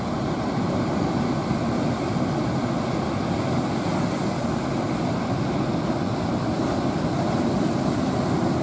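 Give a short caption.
Heavy surf: a steady roar of large waves breaking, slowly growing louder, with a faint steady engine hum underneath.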